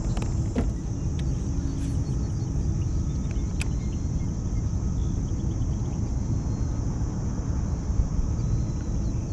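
Steady low outdoor rumble with a continuous high insect drone over it. A couple of faint clicks sound about a half and three and a half seconds in.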